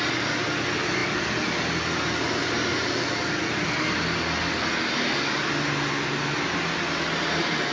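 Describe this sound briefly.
Upright vacuum cleaner running steadily as it is pushed over carpet, a constant motor hum and suction hiss.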